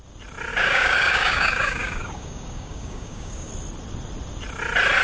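Cat giving two long, drawn-out calls, the first about half a second in and the second starting near the end, over a faint steady hiss.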